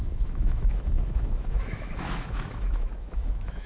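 Massed cavalry horses stamping and shuffling over a low rumble, with a short breathy horse sound about two seconds in.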